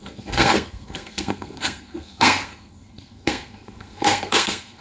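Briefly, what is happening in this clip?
Hard plastic panels of a folding shoe box clicking, knocking and snapping together as they are handled and fitted into place.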